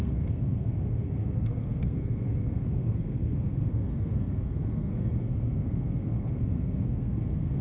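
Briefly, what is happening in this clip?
Steady low rumble of cabin noise aboard an Airbus A330-300 airliner in flight: engine and airflow noise heard through the fuselage at a window seat over the wing.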